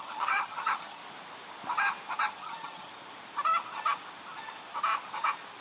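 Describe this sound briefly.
Geese honking repeatedly, mostly in quick pairs of calls, over a steady rushing hiss.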